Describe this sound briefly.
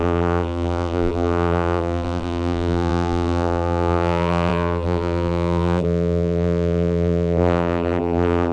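Yamaha MT-07 motorcycle's parallel-twin engine through an aftermarket M4 exhaust, accelerating and shifting: the pitch climbs and drops back several times as the rider opens the throttle, shifts up and rolls off.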